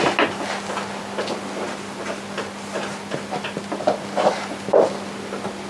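Paintbrush dabbing oil paint onto a stretched canvas: a few irregular soft taps, the loudest about four and a half seconds in.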